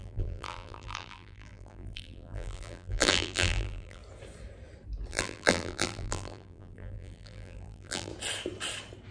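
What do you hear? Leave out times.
Snail meat being sucked out of the shells.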